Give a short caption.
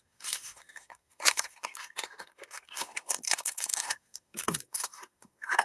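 Plastic wrapping on trading card boxes and packs being torn open and crinkled, in repeated bursts of crackling tearing with short pauses between them.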